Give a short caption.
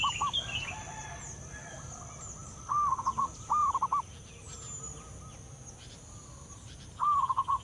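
Zebra doves cooing.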